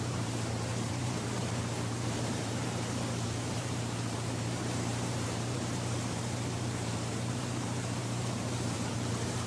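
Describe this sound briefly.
A steady low mechanical hum from a moored car carrier's machinery, over a haze of wind and ambient noise.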